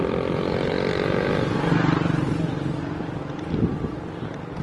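Small motorcycle engines passing close by on the road, the engine note shifting in pitch as one goes past, with a short knock about four seconds in.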